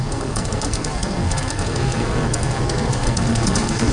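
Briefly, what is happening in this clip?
Typing on a MacBook Pro laptop keyboard: irregular key clicks as a terminal command is entered, over a room hiss that slowly grows louder.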